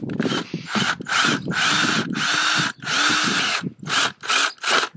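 Cordless drill run in a series of short trigger bursts, its motor pitch rising and falling with each, as the bit drills out the anti-tamper plug over a motorcycle carburetor's idle mixture screw.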